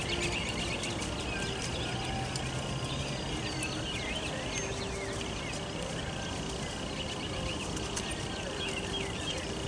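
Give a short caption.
Hooves of a ridden horse moving over grass turf.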